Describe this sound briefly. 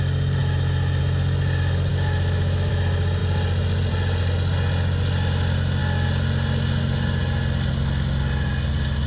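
Massey Ferguson 2640 tractor's six-cylinder diesel engine running steadily under load while pulling a land leveler across soil.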